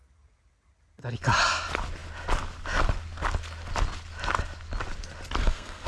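A hiker's footsteps on a mountain trail, about two steps a second, with heavy breathing. They start suddenly about a second in, over a low rumble of wind on the microphone.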